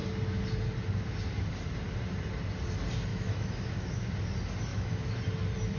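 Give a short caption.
Automated pita bread line, its tunnel oven and wire-rod conveyor running with a steady loud machine drone: a low hum with a held mid-pitched tone over it.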